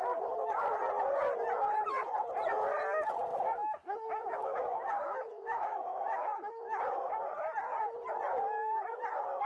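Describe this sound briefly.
Several hunting hounds baying and howling without pause at a big cat they have cornered, their voices overlapping.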